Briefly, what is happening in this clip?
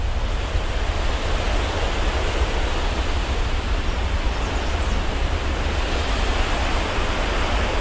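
A loud, steady rush of noise over a heavy low rumble.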